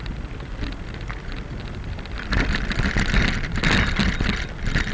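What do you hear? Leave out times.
Bicycle rolling along with a steady low rumble.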